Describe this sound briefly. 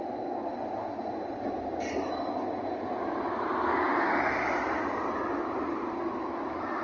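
An articulated low-floor tram running past on street track.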